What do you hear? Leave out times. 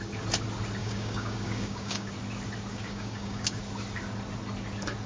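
A steady low electrical hum.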